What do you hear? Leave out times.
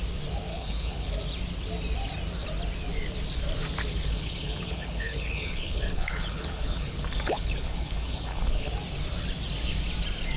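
Riverside ambience.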